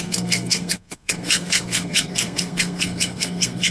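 Sprinkles rattling in a container shaken rapidly over cupcakes, about six or seven shakes a second, with a short break about a second in.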